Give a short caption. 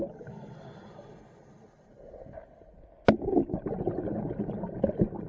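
Scuba regulator exhaust.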